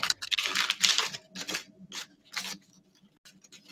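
A sheet of paper being ripped and crumpled by hand: a run of short, irregular rips and rustles over the first few seconds, thinning out and growing faint near the end.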